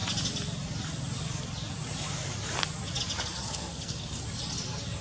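Outdoor background: a steady low rumble under a hiss, with short high trills a few times and one sharp click a little before halfway.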